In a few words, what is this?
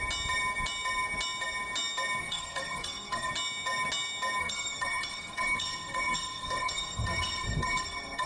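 level crossing bell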